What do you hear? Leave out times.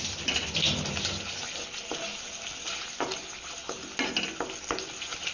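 Spatula stirring and scraping a thick masala paste in a hot frying pan. The paste sizzles.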